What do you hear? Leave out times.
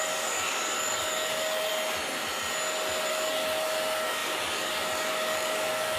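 Hoover CleanSlate portable carpet and upholstery cleaner running steadily: a constant motor whine over the rush of its suction as it sprays and extracts water from fabric upholstery.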